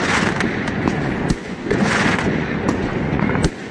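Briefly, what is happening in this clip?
Aerial fireworks bursting overhead: many sharp bangs at irregular intervals, with stretches of crackling from the glittering stars between them.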